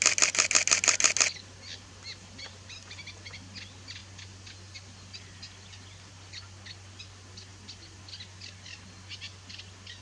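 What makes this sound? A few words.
camera shutter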